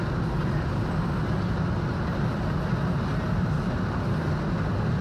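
Vehicle engine and tyre noise heard from inside the cabin while cruising on an expressway: a steady low rumble that does not change.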